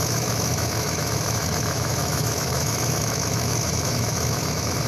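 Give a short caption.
Pro Mod drag racing cars' engines running at the starting line.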